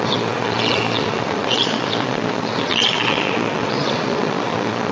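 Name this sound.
frog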